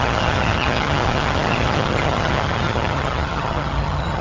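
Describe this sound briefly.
Outdoor countryside ambience.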